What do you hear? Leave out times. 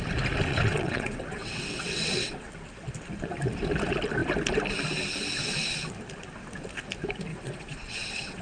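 Scuba diver breathing through a regulator underwater: a few slow breath cycles, each a rumbling burst of exhaled bubbles alternating with the regulator's high hiss.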